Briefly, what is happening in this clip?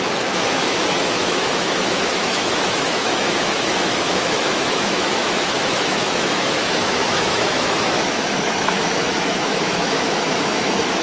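Steady rushing of running water, like a stream or small waterfall, with a faint high thin tone drifting in and out.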